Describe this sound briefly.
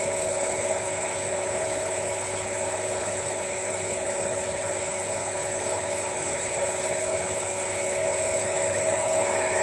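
Dikmaksan DMS 500 cold-press screw oil press running steadily while pressing walnuts.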